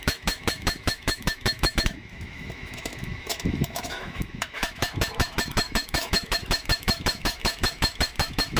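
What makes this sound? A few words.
hand tool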